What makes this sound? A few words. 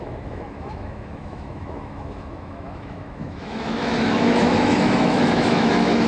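car engine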